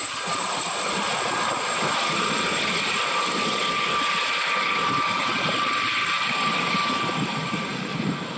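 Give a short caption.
Aerospatiale SA341G Gazelle helicopter with its Astazou IIIA turboshaft taking off and flying away: rotor noise with a steady high turbine whine.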